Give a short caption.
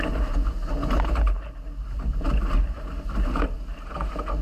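Water rushing past and slapping against the hulls of a Nacra 17 catamaran sailing fast under spinnaker, with irregular splashes and a heavy, low wind rumble on the microphone.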